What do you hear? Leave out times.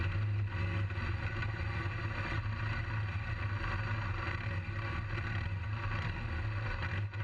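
BMW GS adventure motorcycle's engine running steadily under way on a dirt track, heard from the bike itself with road and wind noise over it.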